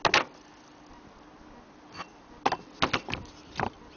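Sharp metal clicks and clacks from the cast-iron hand wheel and crank handle of an antique Willcox & Gibbs hand-crank sewing machine being handled: one loud clack just after the start, then a cluster of several clicks about three seconds in.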